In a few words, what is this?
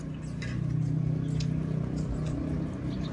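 engine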